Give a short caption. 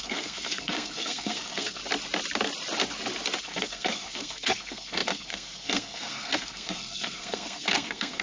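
Sewer inspection camera's push cable being pulled back out of the line through the cleanout: a steady stream of irregular clicks and knocks.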